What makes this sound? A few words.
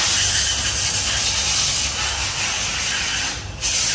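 gas hiss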